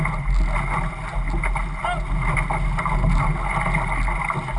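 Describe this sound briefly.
Water rushing and splashing past the hull and outrigger float of a racing outrigger canoe under way, with paddles digging in. Wind buffets the microphone with a steady low rumble.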